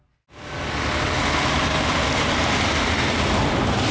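After a brief silence, a steady rushing noise of truck traffic on a quarry road mixed with wind fades in about half a second in and holds.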